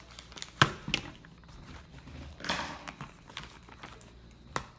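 Hands handling things on a wooden table, with a small cardboard box and scissors among them: a sharp knock about a second in, then a few scattered clicks and a short rustle of the box.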